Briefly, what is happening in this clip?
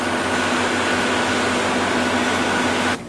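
Steady machinery hum with a few fixed tones, as from ventilation or engine noise inside an enclosed cabin.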